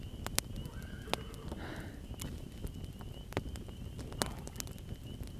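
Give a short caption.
Campfire crackling: quiet, irregular pops and snaps, over a faint steady high tone.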